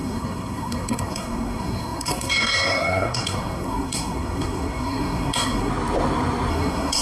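A steel spoon clinks and taps against a glass bowl as wet, marinated prawns are stirred, with sharp clicks every second or so. About two and a half seconds in, one brief bright ringing chime sounds.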